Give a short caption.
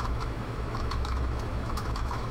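Computer keyboard typing: a run of faint, irregular keystroke clicks over a low steady hum.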